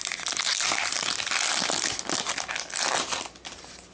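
Foil wrapper of a trading-card pack crinkling as it is torn open by hand; the crinkling stops about three and a half seconds in.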